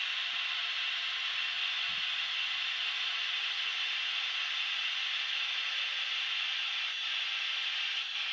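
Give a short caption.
Electric-locomotive running sounds from the model locomotives' ESU sound decoders, played through small speakers: a steady rush with no bass.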